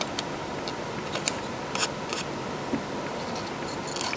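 Small craft scissors snipping into thin printed card, a few faint, sharp snips at irregular intervals.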